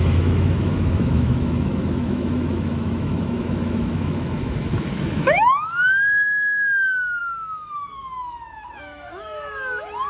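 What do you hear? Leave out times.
Fire ladder truck's diesel engine running loudly as the truck pulls out.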